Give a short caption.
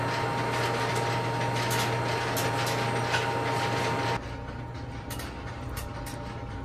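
Steady hum of a telephone switching equipment room.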